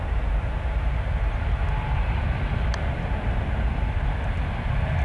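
Jet airliner's engines at takeoff thrust during the takeoff roll, a steady low rumble with a hiss above it.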